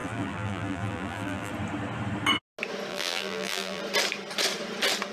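Water pouring steadily into a steel bowl. After a cut about two and a half seconds in, an immersion blender runs in the steel bowl, its head knocking against the metal about twice a second.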